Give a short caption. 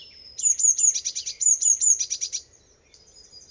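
A male Eurasian blackbird singing varied, fluty warbled phrases with gliding notes.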